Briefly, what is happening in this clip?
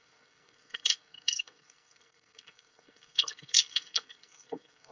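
A person picks up a drinking glass and takes a drink, with faint clicks and drinking sounds.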